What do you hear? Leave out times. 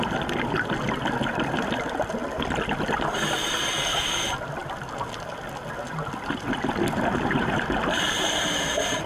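Scuba diver's regulator breathing: a short hissing inhale.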